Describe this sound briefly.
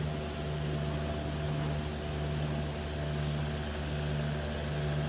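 Airboat engine and propeller running steadily under way.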